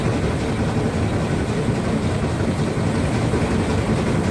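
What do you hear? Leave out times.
Shay geared steam locomotive No. 11 running along the track, heard up close from the locomotive itself: a loud, steady, continuous mix of exhaust and running-gear noise.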